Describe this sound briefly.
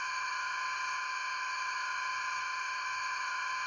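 Sound decoder of a Märklin 39187 BR 218 H0 model diesel locomotive playing its air-compressor sound (function F12) through the model's small loudspeaker.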